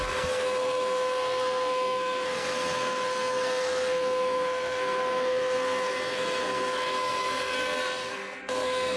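V-HOLD VH-MB2063D double-side planer running with a steady whine from its spiral cutterheads as a board feeds through and is planed top and bottom. The sound sags and breaks off abruptly near the end, then picks up again unchanged.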